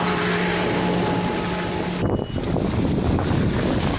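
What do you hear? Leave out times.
Vehicle driving on a wet, muddy road.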